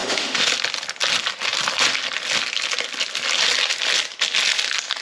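Thin plastic bag around a raw whole chicken crinkling and tearing as it is pulled open and the chicken is worked out of it, a dense run of crackles.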